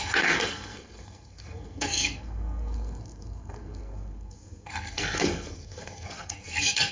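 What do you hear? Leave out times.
Metal spatula scraping and clinking against an aluminium pressure cooker and a steel dish as cooked rice is scooped out and tipped across, in irregular bursts with short pauses between.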